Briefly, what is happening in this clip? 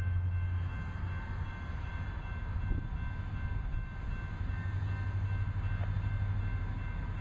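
A lash-up of four EMD SD40-series diesel locomotives (SD40-2 and SD40-3) working a departing freight train. Their turbocharged 16-cylinder 645 engines make a steady low drone, with several faint steady high tones above it.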